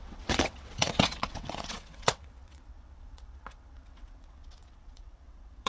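Footsteps crunching over loose debris: a run of loud crunches in the first couple of seconds, then quiet with one sharp crunch near the end.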